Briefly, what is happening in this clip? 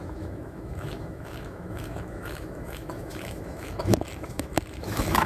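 Eating from a plastic takeaway box: a plastic spoon scraping and clicking against the tray, with chewing, over a steady low hum in the room.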